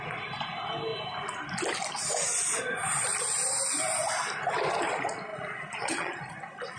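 Floodwater on a street sloshing and splashing, with a loud rushing hiss of water for about a second, about two seconds in.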